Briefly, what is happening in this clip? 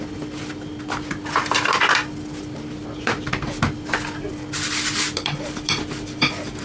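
Hands pressing and stretching dough on a floured granite countertop.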